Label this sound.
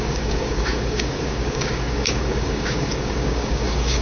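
bracelet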